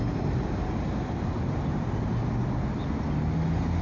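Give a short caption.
Low, steady rumble of a distant jet airliner's engines.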